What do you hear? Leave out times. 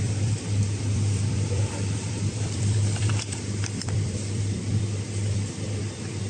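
A steady low hum that never changes, with a few brief clicks or rustles scattered through it.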